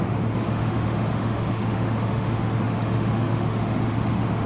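Steady low machine hum with an even rushing noise underneath, and two faint ticks in the middle.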